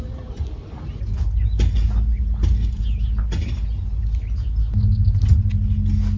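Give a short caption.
A kitchen knife cutting potatoes into cubes by hand over a metal bowl: scattered soft clicks and taps.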